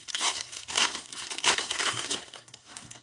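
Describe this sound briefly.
Wrapper of a Panini Chronicles football card pack being torn open and crinkled by hand.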